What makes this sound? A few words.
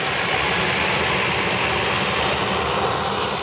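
jet engine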